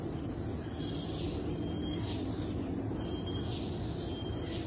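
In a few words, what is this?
bird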